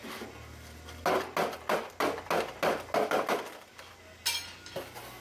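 A drumstick striking a styrofoam cooler: a quick run of about ten sharp hits over two seconds, then a single sharper hit about a second later.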